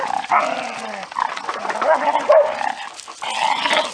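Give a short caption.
Several dogs barking and yipping in short, irregular bursts, with no steady rhythm.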